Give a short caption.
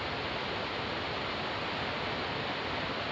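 Caspian Sea surf: a steady, even wash of waves, with a brief low thump late on.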